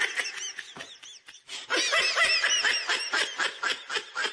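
High-pitched laughter, a rapid string of short 'ha' sounds. It thins out about one and a half seconds in, then picks up again louder and tails off near the end.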